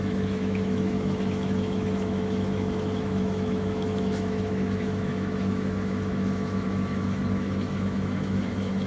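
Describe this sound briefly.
Reef aquarium's water pumps running with a steady low hum, under an even rush of circulating water.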